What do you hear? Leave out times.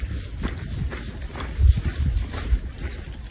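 Footsteps on a snow-patched dirt trail: uneven soft crunches.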